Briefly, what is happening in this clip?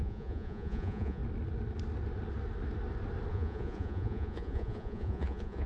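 Steady rush of wind and road noise on a bike-mounted camera's microphone while riding a road bike, with a few faint clicks.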